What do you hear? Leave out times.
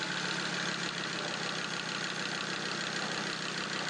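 Warn electric winch on a Land Rover Defender reeling in its steel cable under load, hauling the vehicle up the slope, with a steady whine over the vehicle's engine running.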